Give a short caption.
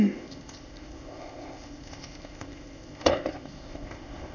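Close-up mouth sounds of a person eating shawarma: soft wet chewing clicks throughout.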